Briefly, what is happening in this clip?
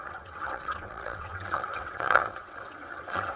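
Water rushing and splashing along the hull of a 470 sailing dinghy under way, with frequent short slaps of water against the boat and some wind.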